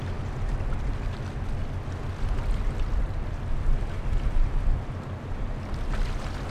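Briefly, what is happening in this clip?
Low, steady drone of ship diesel engines from a tug towing a large container ship, with wind buffeting the microphone.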